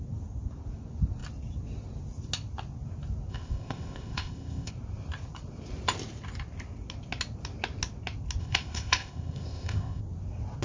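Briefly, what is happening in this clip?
Plastic packaging crinkling and rustling while a new tailgate handle is unwrapped and handled, with many short sharp clicks and taps.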